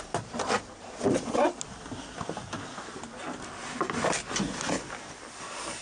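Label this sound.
knocks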